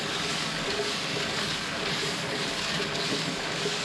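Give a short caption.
Flake ice pouring down a flexible hose into a boat's fish hold: a steady hiss and patter of ice, over a steady mechanical hum.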